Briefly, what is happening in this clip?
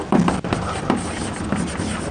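Chalk writing on a chalkboard: a series of short, light scratching strokes with an occasional sharp tap as a word is written out.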